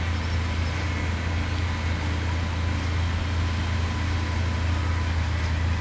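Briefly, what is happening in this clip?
Steady low engine drone of a tractor running on the beach sand.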